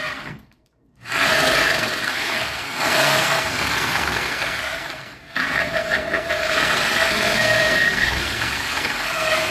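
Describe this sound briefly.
An electric drill spins a wooden rod through a ring spanner lined with coarse P60 sandpaper, sanding the rod down into a round dowel; the motor's steady whine runs under the scraping of wood on abrasive.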